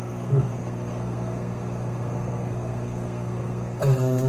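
Steady low hum of a running motor or fan. About four seconds in, a short pitched sound with a slight falling pitch and a few faint clicks.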